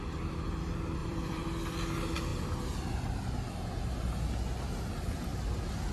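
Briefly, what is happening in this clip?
Steady low rumble of a motor vehicle on the road.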